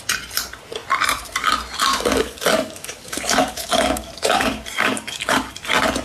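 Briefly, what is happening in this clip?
Hard ice being bitten and chewed close to the mic.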